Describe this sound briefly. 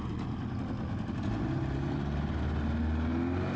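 Small tiller outboard motor on an aluminum jon boat speeding up as the boat pulls away.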